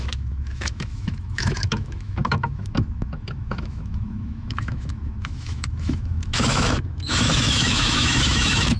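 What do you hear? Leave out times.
Small clicks and knocks of a hand fitting bolts up under the dash.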